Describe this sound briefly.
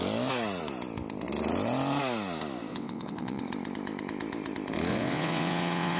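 Poulan 3314 two-stroke chainsaw revved in four short bursts that climb and fall back to idle.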